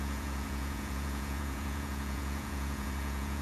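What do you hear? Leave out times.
Scania hooklift truck's diesel engine idling steadily while its hydraulic hook arm is slowly worked.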